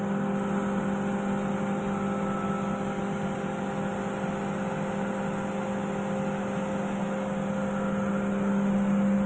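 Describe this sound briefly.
COAIRE rotary screw air compressor running loaded: a steady mechanical hum with a low droning tone.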